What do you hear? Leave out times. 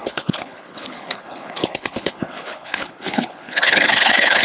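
A hatchet head being struck on its back with a small piece of wood, driving the blade into a log to knock out chips: repeated sharp wooden knocks in quick runs.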